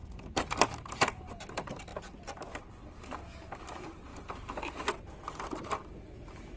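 A cardboard toy box and its clear plastic blister tray being handled and slid apart, giving an irregular run of clicks, rubs and plastic crinkles. There is one sharp click about six and a half seconds in.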